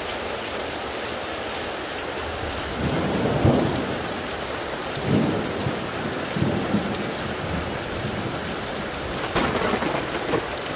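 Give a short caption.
Heavy rain falling steadily, with thunder rumbling over it.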